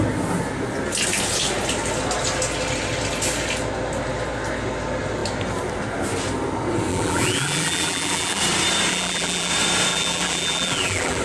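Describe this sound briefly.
Automatic faucet in an M7 railcar restroom sink running.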